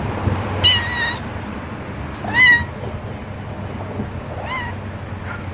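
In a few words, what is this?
cat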